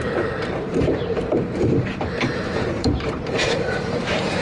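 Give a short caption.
Screwdriver working against a rusty van rear brake caliper: irregular metallic clicks, taps and scrapes, unevenly spaced, over a steady faint hum.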